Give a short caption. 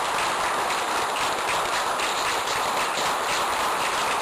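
Audience applauding, loud and steady, a dense sound of many hands clapping.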